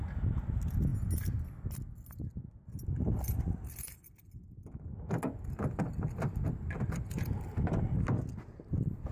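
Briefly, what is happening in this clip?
Phone handling noise.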